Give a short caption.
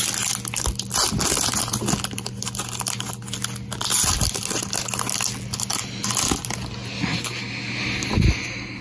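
Foil wrapper of a trading card pack being crinkled and torn open by hand: irregular crackling and sharp crinkles throughout.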